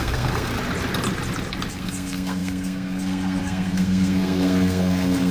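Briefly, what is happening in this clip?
Scattered clinks and knocks of hand work during a concrete pour.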